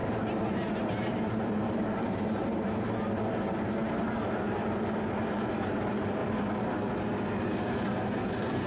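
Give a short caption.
Outboard engines of several tunnel-hull racing powerboats running at race speed together, a steady, dense engine drone with no let-up.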